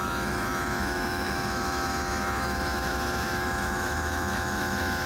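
Cordless Magic Clip hair clipper running with a steady buzz as it cuts short hair at the nape for a low fade.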